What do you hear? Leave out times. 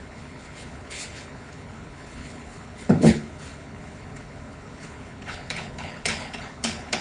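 Light knocks and clicks of floor-lamp parts being handled and fitted together by hand during assembly.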